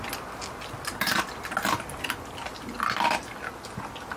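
Dalmatian chewing and crunching food in its mouth, with three loud crunches about one, one and a half, and three seconds in and small clicks of chewing between them.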